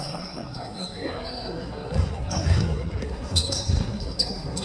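Sneakers squeaking on a hardwood gym floor in short high-pitched chirps, with a few dull thumps of a ball bouncing on the floor in the middle, over background voices chattering in the gym.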